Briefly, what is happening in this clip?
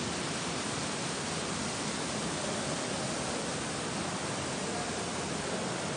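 Water jets and spouts pouring and splashing steadily into pools, a continuous rushing with no breaks.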